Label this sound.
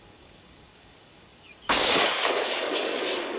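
rifle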